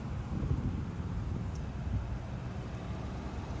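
A steady low mechanical hum and rumble with no distinct events.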